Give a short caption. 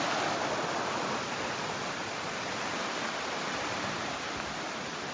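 Mountain creek rushing over rocks, running high with snowmelt.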